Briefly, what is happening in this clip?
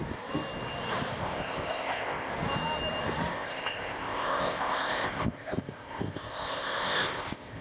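Police motorcycle engines repeatedly revving up and falling back as the bikes weave through a cone slalom.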